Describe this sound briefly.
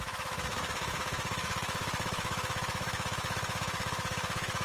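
1959 Gravely Model L walk-behind tractor's single-cylinder engine running steadily with a fast, even chug.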